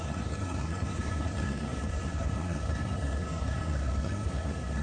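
Helicopter in flight heard from inside the cabin: a steady, loud low rotor and engine rumble with a few thin, even whining tones above it.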